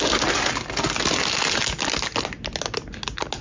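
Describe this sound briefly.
Plastic wrapper of a Rice Krispies Treats bar being crinkled and torn open by hand, in several bursts with short pauses.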